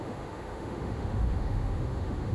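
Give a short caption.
Car driving, heard from inside the cabin.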